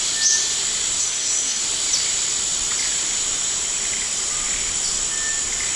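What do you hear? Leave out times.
Forest ambience: a steady high-pitched insect drone over a soft hiss.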